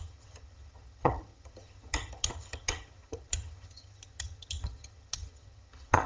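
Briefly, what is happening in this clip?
Steel parts of a Colt Lightning action clicking and tapping against each other and the wooden bench as they are handled and separated during disassembly.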